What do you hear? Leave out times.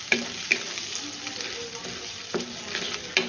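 Spice paste frying with a little water in a non-stick kadai: a steady sizzle while a spatula stirs and scrapes it, with a few light taps of the spatula against the pan. This is the bhuna stage, where the masala is fried down.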